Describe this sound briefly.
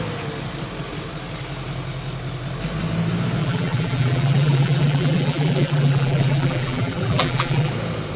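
Pickup truck engine running while the truck maneuvers with a gooseneck stock trailer, the note swelling and easing with the throttle.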